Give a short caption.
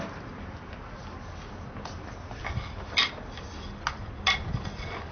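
A handful of short, sharp metallic clinks and knocks from a cast-iron Dutch oven and its lid being handled.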